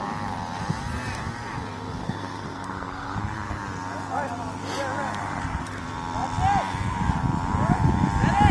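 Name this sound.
airsoft gun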